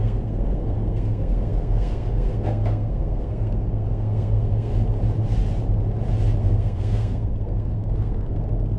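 Steady low hum and rushing inside a moving aerial cable car cabin, with a few brief faint ticks or rattles.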